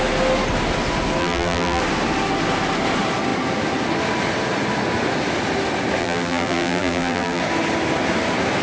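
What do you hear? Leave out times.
Fast, turbulent water rushing down a concrete irrigation canal and churning over a drop: a steady, even rushing noise.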